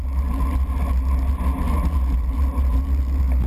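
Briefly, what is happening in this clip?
Steady wind buffeting and road rumble from a racing bicycle on a wet road, heard through a GoPro's sealed waterproof housing.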